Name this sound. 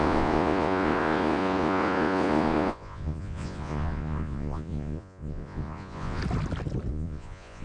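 waves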